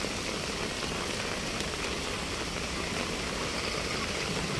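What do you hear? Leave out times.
Heavy rain falling steadily, an even hiss of rain on the street.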